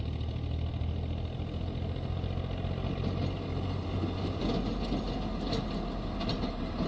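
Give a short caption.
Diesel engines of a backhoe loader and tractors running at work, a steady low engine note.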